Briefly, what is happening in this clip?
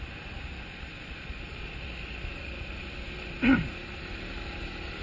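Motorcycle under way in slow city traffic: steady engine and road noise with wind rumble on the microphone.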